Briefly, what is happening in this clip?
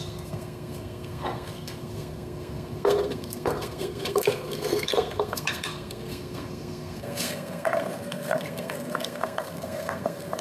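A wooden spoon scrapes and taps, with many irregular clicks, against a ceramic plate and a clay cooking pot as chopped onion is pushed into the pot and stirred.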